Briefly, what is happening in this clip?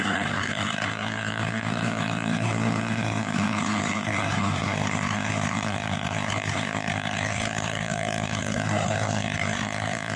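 Antique Allis-Chalmers farm tractor engine running hard under load while it drags a weight-transfer sled in a tractor pull. Its note climbs slightly.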